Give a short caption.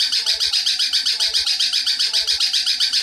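Eurasian tree sparrow's long, rapid, high buzzy chatter (the 'nyerecet' chatter). It comes in three phrases that sweep down in pitch.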